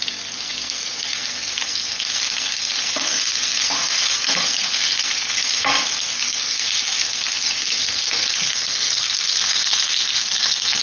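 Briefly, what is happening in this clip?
Sliced onion sizzling in hot oil in a frying pan.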